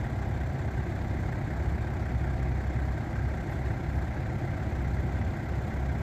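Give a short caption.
Vintage tractor engine running steadily at low revs with a deep, even note while the tractor pulls a mounted two-furrow plough.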